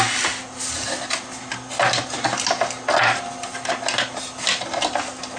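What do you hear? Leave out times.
Irregular clicks, taps and clatter of plastic and metal parts being handled and fitted together as a CRT monitor is reassembled, over a faint steady hum.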